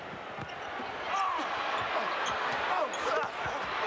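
Arena crowd noise with a basketball being dribbled on a hardwood court, a string of short knocks. The crowd gets louder about a second in.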